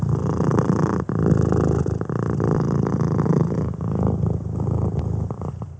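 Domestic cat purring, a low continuous purr with a short break about a second in.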